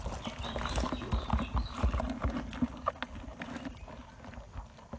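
Live crabs crawling in a plastic tub, their legs and claws tapping and scraping on the plastic in a scatter of irregular clicks.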